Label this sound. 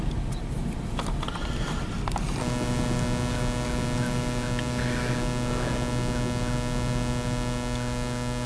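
electrical hum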